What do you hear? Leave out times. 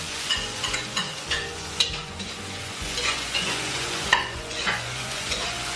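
Chopped onion sizzling in hot oil in a large metal pot as it is sautéed.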